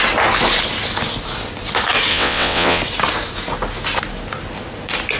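Glossy paper leaflets rustling faintly as they are handled and turned over, in scattered soft crinkles and ticks, with a sharper crackle about five seconds in.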